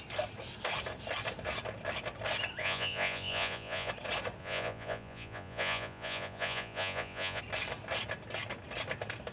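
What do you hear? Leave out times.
Hand ratchet wrench clicking as a bolt is turned.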